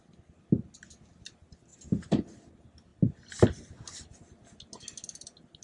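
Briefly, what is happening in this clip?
Fishing reel clicking in short runs of rapid ticks while a hooked fish is being played, with several dull knocks scattered through.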